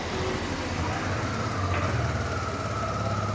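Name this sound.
vehicle engine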